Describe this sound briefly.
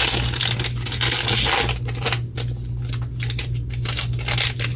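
Foil wrapper of a Magic: The Gathering collector booster pack being torn open and crinkled.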